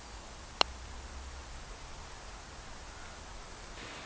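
A single sharp click of a putter striking a golf ball, about a second in, over a faint low rumble.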